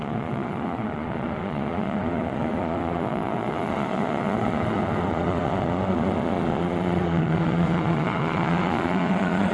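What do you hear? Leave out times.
A fire truck's heavy diesel engine driving past with no siren.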